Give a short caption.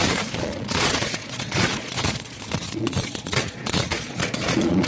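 Twin-shaft shredder's toothed steel blade rollers tearing through plastic buckets and toys: a dense, continuous crunching and cracking of breaking plastic, over a low steady hum from the machine's drive.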